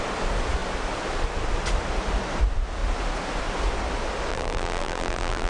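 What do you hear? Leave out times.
Mountain river rushing through a rock gorge, a steady noise of water throughout.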